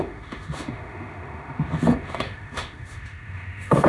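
Handling of a MacBook Air's white cardboard box: faint rustles and light taps, then a short, louder thump about four seconds in as the lid comes off the box.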